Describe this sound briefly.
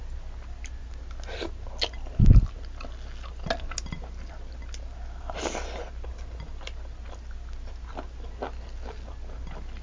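Close-miked chewing and mouth sounds of someone eating rice and fried fish by hand, with many small wet clicks and smacks.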